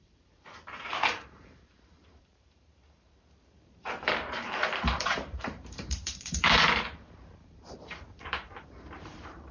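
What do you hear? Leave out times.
A kitten batting a small string-tied toy across a hardwood floor: spells of rapid clattering and knocking with pauses between them.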